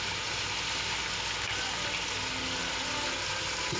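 Chicken pieces sizzling steadily as they fry in a pan, with one sharp click about one and a half seconds in. Near the end a spatula starts stirring, knocking against the pan.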